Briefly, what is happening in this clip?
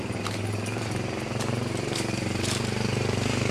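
Motorcycle engine running steadily at a low, even pitch.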